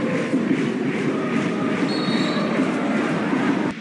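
Stadium crowd noise at a football match: a steady, dense din of many voices that fills the whole moment.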